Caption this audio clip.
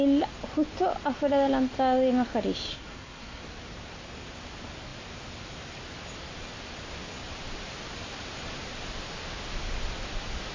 Soundscapes > Nature
Vlodrop-forest-ambience
This recording was made outside a wooden house in Vlodrop, in the Netherlands. It starts a bit windy, but there a many good trees dancing in the wind. Starting around minute 02:20, I come close to flowers and one can hear the bees coming and going.
forest, insects, trees, bees, nature